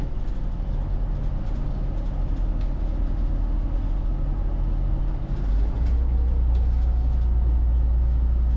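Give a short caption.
Route bus heard from inside the cabin while driving: steady engine drone and road rumble.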